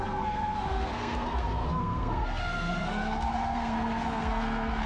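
Drift car on the track at high revs, its engine note held and then climbing about halfway through, with tires squealing as it slides.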